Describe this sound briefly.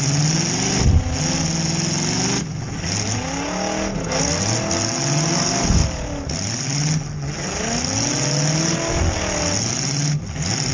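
Demolition derby car's engine revving up and down over and over, heard from inside the stripped cabin, with a few sharp knocks and bangs mixed in.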